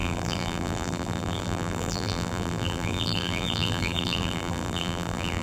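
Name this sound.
birds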